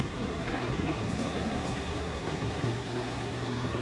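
Busy shop ambience: indistinct background voices over a steady low hum.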